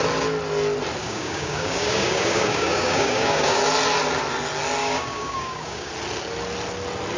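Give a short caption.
Several demolition-derby V8 engines revving hard, their pitch rising and falling over and over as the cars shove and ram each other, with now and then a sharper crash of metal.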